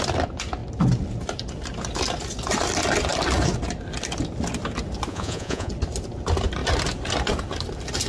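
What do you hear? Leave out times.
Plastic multipack wrap crinkling and rustling in irregular bursts as bottled water is pulled out and handled.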